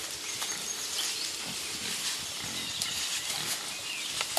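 Hogs grunting faintly, with a few sharp crunches of footsteps on dry leaves and twigs in the second half.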